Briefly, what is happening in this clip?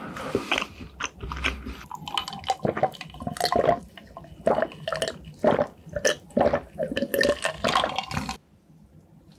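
Close-miked mouth chewing a large mouthful of soft cream and crepe cake: a dense run of wet, sticky smacks and clicks.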